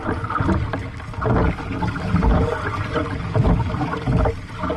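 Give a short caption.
Water slapping and splashing against the hull of a small aqu@muse sailing dinghy under way, with irregular knocks and thuds.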